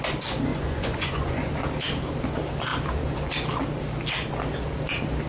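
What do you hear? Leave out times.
Chewing a cola sour candy with the mouth closed.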